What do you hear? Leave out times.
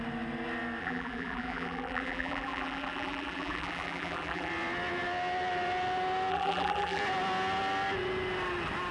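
BMW S1000RR's inline-four engine running at high revs under race load, its pitch rising and falling with throttle and gear changes.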